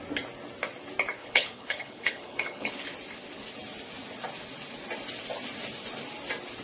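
Wooden spatula knocking sharply about ten times as chopped onion is scraped into a hot frying pan, then a steady sizzle of the onion frying in oil with garlic, with a few clicks as the spatula stirs.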